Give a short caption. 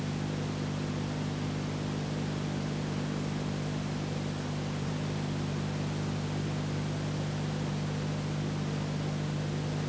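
Steady hiss with a low electrical hum and no other sound: the noise floor of an old film's transfer to video.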